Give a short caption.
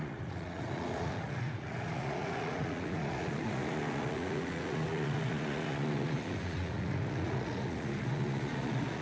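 Several demolition-derby pickup trucks' engines revving hard at once, rising and falling in pitch, with occasional thuds of trucks ramming each other.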